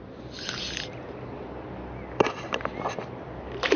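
A small hooked jack pike thrashing and splashing at the water's surface while being played on a spinning rod. It starts as a soft wash, then a run of short, sharp splashes from the middle on, thickest near the end.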